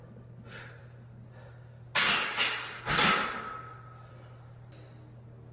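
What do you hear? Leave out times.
A weightlifter's loud, sharp breaths between reps of a heavy barbell back squat.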